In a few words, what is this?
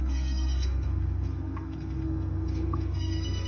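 telephone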